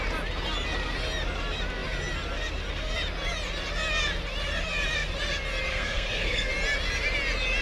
Bempton, UK - Kittiwake soundscape ...
Kittiwake soundscape ... RSPB Bempton Cliffs ... kittiwake calls and flight calls ... guillemot and gannet calls ... open lavaliers on the end of a fishing landing net pole ... warm ... sunny morning ...